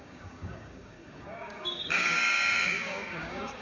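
Gym scoreboard horn at a basketball game sounding once, a harsh buzz just under a second long, about two seconds in, over crowd chatter.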